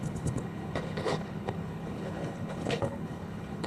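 Hands handling the parts of a 3D-printed plastic pedal: scattered light clicks and a short scrape, then one sharp, loud knock about three seconds in.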